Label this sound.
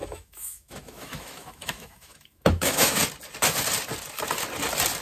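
packaging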